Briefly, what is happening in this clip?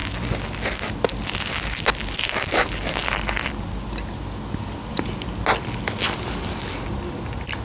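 Close-miked eating sounds of a whipped airy curd dessert: a metal spoon clicking and scraping in a plastic cup, with wet mouth smacks as spoonfuls are eaten.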